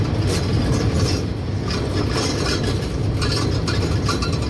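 Steady engine and road rumble in the open rear bed of a moving songthaew pickup, with metal fittings clinking and rattling every second or so.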